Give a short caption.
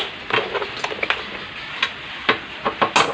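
Plastic housing of a Philips blender's motor base being pried apart by hand: irregular clicking and a few sharp snaps as the plastic clips give.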